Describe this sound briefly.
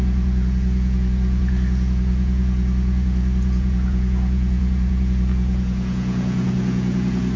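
2012 Ford Mustang's 3.7-litre V6 cranking and starting.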